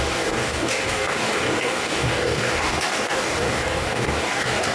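Hands tossing salted eggplant slices in a plastic bowl: scattered soft knocks and clicks of the slices against each other and the bowl, over a steady background hiss.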